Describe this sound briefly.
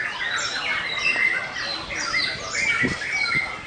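Many canaries in hanging cages singing at once: a dense chorus of overlapping high chirps, warbles and trills.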